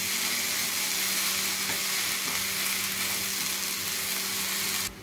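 Grated drumstick and coconut thoran sizzling in a frying pan while a spatula stirs and scrapes it: a steady hiss that cuts off suddenly near the end.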